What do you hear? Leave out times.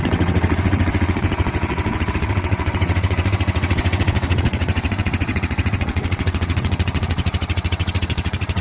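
Honda TRX700XX sport ATV's 686 cc single-cylinder four-stroke engine idling steadily, still cold just after a cold start.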